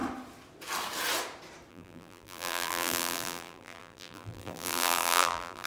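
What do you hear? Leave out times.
Notched trowel scraping thinset tile mortar across a concrete floor in repeated strokes.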